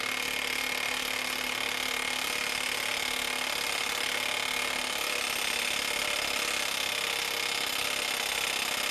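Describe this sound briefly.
Impact wrench hammering as it drives the threaded rod of a bushing press tool, pressing a new bushing into a lower control arm. Several short bursts.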